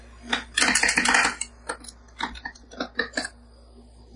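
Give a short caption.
Two metal spatulas chopping and tapping freezing blueberry whipped-cream ice cream on a stainless steel cold plate.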